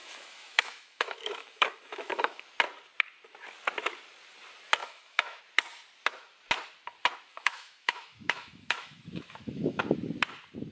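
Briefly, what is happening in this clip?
Loose stones clacking as they are handled and moved by hand on rocky ground.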